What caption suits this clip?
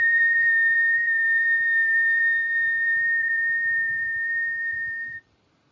Sound effects > Human sounds and actions
A long human whistle. Sounds more like the wind or some birds...